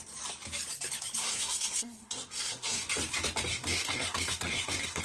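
Hand wire whisk beating runny cake batter in a stainless steel bowl: fast, rhythmic scraping strokes of the wires against the bowl, with a brief pause about two seconds in.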